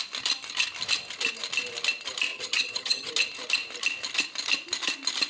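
Stainless-steel cocktail shaker shaken hard by hand, loose pieces inside clacking against the metal in a fast, even rattle of about five strokes a second that stops abruptly.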